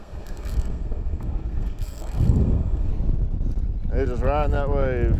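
Wind buffeting the microphone, a steady low rumble that surges about halfway through, with a person's voice calling out near the end.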